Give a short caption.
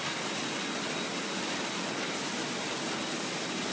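Automatic car wash in operation: a steady loud rush of falling foam and water from an overhead wax applicator and spinning brushes, over a machine hum and a thin high whine.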